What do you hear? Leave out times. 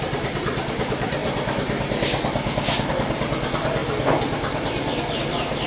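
Chalk scratching on a blackboard in short strokes as words are written.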